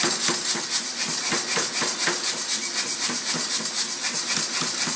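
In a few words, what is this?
power hammer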